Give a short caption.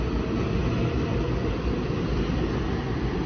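An R188 subway train pulling out of an underground station.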